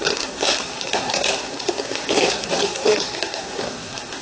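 Silicone-coated wire whisk stirring liquid egg-yolk mixture in a glass bowl, tapping the glass and sloshing in quick, irregular strokes while milk is poured in.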